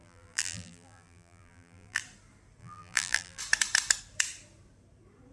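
Button clicks on a handheld wireless wall-panel LED remote: a single click, another about a second and a half later, then a quick flurry of about nine clicks in just over a second.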